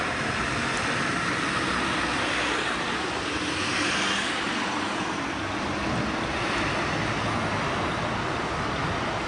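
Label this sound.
siren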